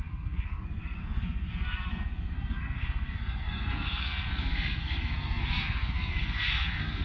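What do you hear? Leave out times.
Avro Vulcan's four Rolls-Royce Olympus turbojets running as the bomber flies low with undercarriage down. A high wavering whine swells and glides up and down in pitch over the engine rumble, growing louder.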